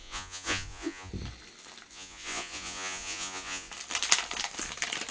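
Plastic mailer bag wrapped in packaging tape crinkling and rustling as it is cut open and pulled apart by hand. The irregular crackles get louder in the second half.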